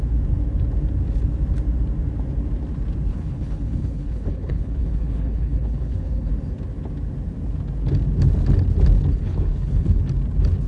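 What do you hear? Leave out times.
A car driving slowly along a winding road: a steady low rumble of engine and tyres, with a few short knocks and rattles scattered through it.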